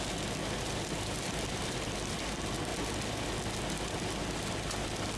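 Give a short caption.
Steady in-car noise while driving on a wet highway in rain: engine and tyres on the wet road, with rain hitting the windscreen. The level stays even, with a constant low rumble underneath.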